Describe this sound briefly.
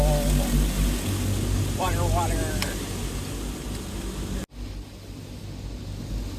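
Automatic car wash machinery heard from inside the car's cabin: a loud steady low rumble with a hissing wash over the car.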